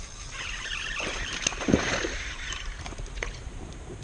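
Kayak paddle and fishing gear being handled on a plastic sit-on-top kayak: a swish of water and a few sharp knocks against the hull, the loudest about two seconds in.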